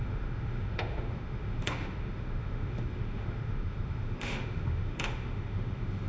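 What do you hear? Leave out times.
Scattered clicks and light knocks of a plastic fuel tank and small engine parts being handled and set onto a small engine on a workbench, over a steady low hum.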